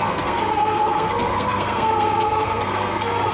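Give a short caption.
Metal lathe running under power, with a steady gear whine that wavers slightly in pitch, as its tool cuts a spiral winding groove into a plastic pipe coil former.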